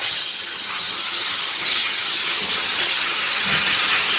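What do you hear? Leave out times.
Hot oil sizzling steadily as food deep-fries.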